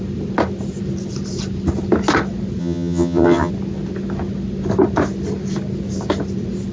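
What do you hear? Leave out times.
Plastic fidget toys being handled and set down into a container: irregular light clicks and knocks.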